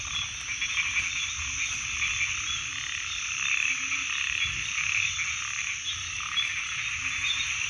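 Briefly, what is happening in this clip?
Dense, continuous chorus of many frogs calling at night.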